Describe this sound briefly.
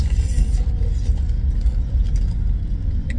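Paper food wrapper rustling and crinkling in the hands while a wrap is eaten, with bursts of crackle over a steady low rumble inside the car.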